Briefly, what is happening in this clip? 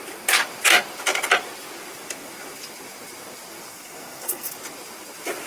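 Handling noises while setting up a sewing machine: the power cord and foot pedal rattling and knocking as they are untangled and plugged in, and small plastic clicks as the thread spool is fitted.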